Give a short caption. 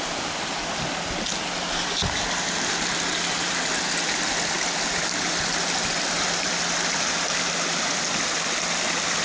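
Steady rushing of a rocky creek flowing over stones and small cascades.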